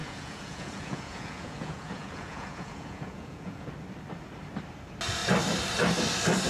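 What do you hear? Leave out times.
Steam locomotive working, heard as a steady hiss and low rumble of exhaust and steam.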